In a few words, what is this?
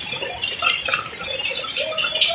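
rain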